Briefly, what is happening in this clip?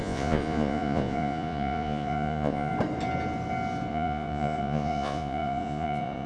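Tokyo Metro 01 series subway train rolling across a street level crossing, wheels clattering over the rail joints.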